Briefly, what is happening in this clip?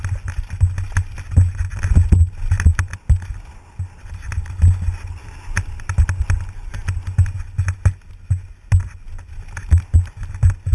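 Downhill mountain bike ridden fast over a rough, bumpy dirt course, heard from a GoPro on the bike or rider: constant wind rumble on the microphone with frequent sharp knocks and rattles from the bike over the bumps.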